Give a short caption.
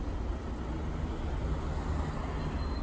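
City street traffic: a steady rumble of passing and idling cars, with the voices of people around in the background.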